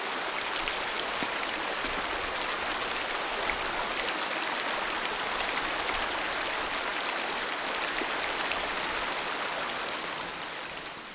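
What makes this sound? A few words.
running water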